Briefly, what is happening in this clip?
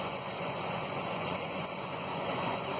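Schlüter Super 1250 tractor working an ELHO Tornado chain flail mulcher through grass and brush: engine and spinning flail rotor running steadily under load.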